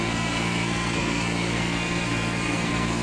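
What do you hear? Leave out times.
The three-cylinder diesel engine of a John Deere 670 compact tractor running steadily under load, puffing black smoke from its upright exhaust as it drives a rotary tiller.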